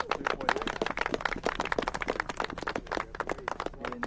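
A small group clapping, a dense patter of hand claps that starts suddenly and thins out near the end.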